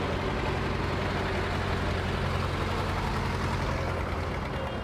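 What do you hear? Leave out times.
Engines of vintage tractors running steadily as they drive past in a slow procession.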